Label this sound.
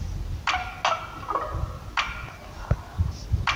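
clicks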